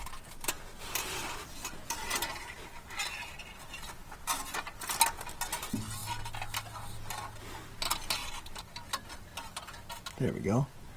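Irregular light metallic clicks and scrapes as a fish wire is pushed into a hole in a car's frame rail and rattles along inside the steel. A low steady hum runs for a few seconds past the middle.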